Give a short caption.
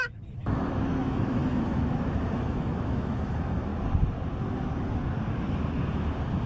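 A baby's high-pitched squeals and whiny babbling, rising and falling, over the low rumble of road noise inside a moving car.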